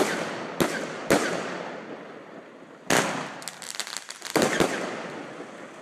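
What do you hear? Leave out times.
Zena 'High Lighter' firework firing shot after shot. The shots come as sharp bangs, many in quick clusters, each trailing off in a fading tail, with short pauses between the groups.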